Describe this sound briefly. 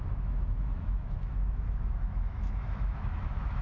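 Loud, steady low rumbling noise with no rhythm.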